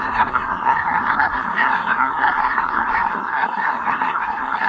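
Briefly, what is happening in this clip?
A large flock of geese, Ross's geese foremost, calling all at once in a dense, unbroken chorus of honking.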